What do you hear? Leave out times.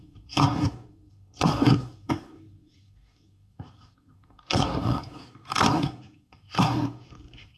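Chef's knife slicing green chili peppers into rings on a wooden cutting board.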